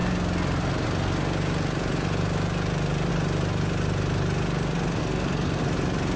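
Single-cylinder small gas engine driving a jon boat's mud motor, running at a steady speed with an even, unchanging note.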